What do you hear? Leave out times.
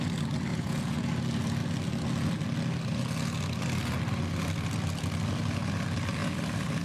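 Drag-racing car engines idling at the starting line, a loud, steady low rumble with no revving up to a launch.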